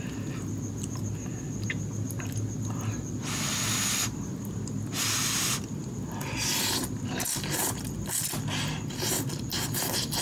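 A person slurping and chewing instant ramen noodles: two long slurps near the middle, then a run of short clicking chewing and sucking sounds.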